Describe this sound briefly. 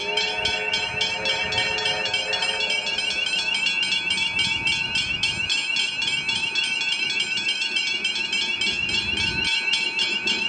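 Whistle of the Victorian Railways A2 class steam locomotive 986, several tones sounding together.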